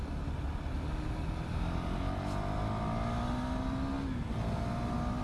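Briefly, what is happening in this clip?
KTM 390 Duke's single-cylinder engine running while riding.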